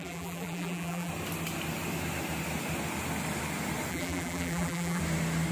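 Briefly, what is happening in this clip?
Palak koftas deep-frying in a kadhai of hot oil, a dense steady sizzling and bubbling over a low hum, growing gradually louder.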